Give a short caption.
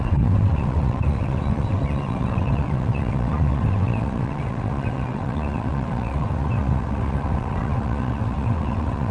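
Open-field ambience.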